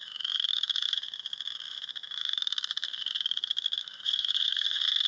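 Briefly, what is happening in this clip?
Chorus frogs calling loudly.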